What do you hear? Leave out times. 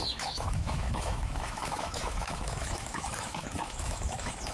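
A ridden horse's hooves clip-clopping steadily on dirt and concrete tracks, with a thin continuous run of sharp hoof strikes.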